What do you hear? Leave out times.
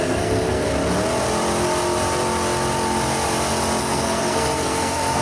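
Full-size pickup truck engine held at high revs under heavy load while pulling a weight-transfer sled.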